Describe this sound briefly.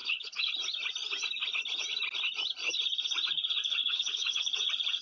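Dense, continuous high-pitched bird chirping and twittering.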